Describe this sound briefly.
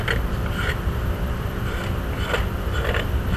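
X-Acto knife blade scraping the seam line off a wet, soft-fired porcelain greenware doll head.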